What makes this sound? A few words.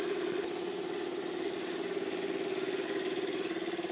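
impact wrench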